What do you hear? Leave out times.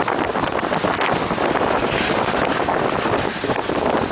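Steady road and engine noise inside a moving taxi.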